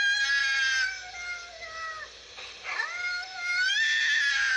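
Cat yowling in a standoff with another cat: two long, drawn-out yowls with a wavering pitch, the second starting about two and a half seconds in.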